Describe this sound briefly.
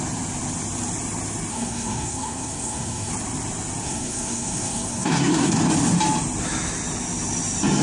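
Heavy diesel engine idling steadily, with a few light clicks.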